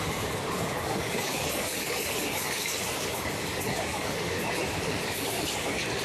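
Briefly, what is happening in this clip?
Indian Railways express train (the Malwa Superfast Express) running through the station at speed without stopping. Its coaches make a steady, loud rush and rumble, with the clickety-clack of wheels over rail joints.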